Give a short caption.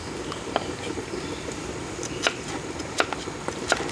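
A large kitchen knife chopping on a thick round wooden chopping block as cabbage and cucumbers are sliced.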